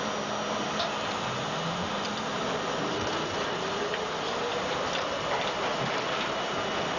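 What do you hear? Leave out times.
R42 subway train pulling away and picking up speed.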